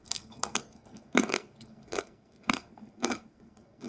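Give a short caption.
A mouthful of Snezhok edible chalk being chewed close to the microphone.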